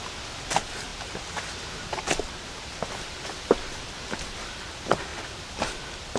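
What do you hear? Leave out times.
Footsteps of a hiker walking on a leaf-covered, rocky forest trail: irregular crunches and scuffs over a steady background hiss.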